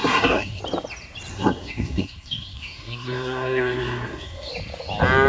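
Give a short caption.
Cattle mooing, about seven separate calls coming in groups.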